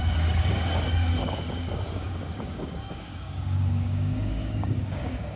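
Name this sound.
bus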